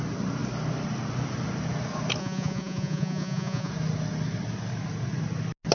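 A steady low, engine-like hum of a motor running in the background, with a single sharp metal tool click about two seconds in and a few more near the end as a tool works at the connecting rod inside an open small-engine crankcase.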